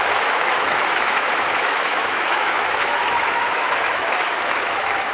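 Large church congregation applauding steadily, easing off a little near the end.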